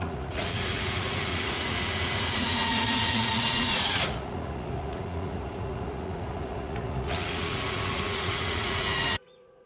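Cordless drill-driver driving screws through a walnut board into the router table. Its motor whines twice, first for about three and a half seconds and then for about two seconds near the end, over a steady hum that cuts off suddenly shortly before the end.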